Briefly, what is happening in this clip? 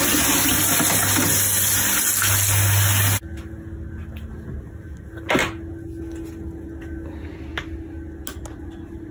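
Tap water splashing into a stainless steel sink and over a leather handbag as it is scrubbed with a brush.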